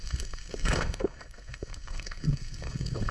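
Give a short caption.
Underwater sound of a diver swimming over a coral reef.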